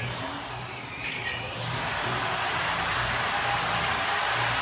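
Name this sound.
motor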